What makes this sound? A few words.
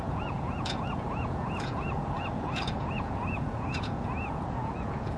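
bird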